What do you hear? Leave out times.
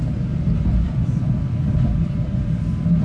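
Narrow-gauge electric railcar running at speed, heard from inside the car: a steady low rumble of wheels on the track.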